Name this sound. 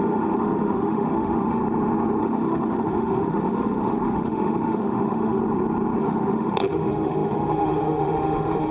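outboard motor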